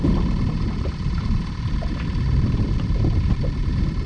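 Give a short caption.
Wind buffeting the microphone as a steady low rumble, with a few faint light ticks.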